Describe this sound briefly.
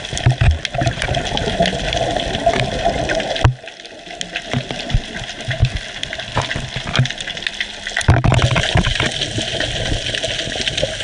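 Underwater sound picked up by a camera in its housing: a steady crackle of scattered clicks.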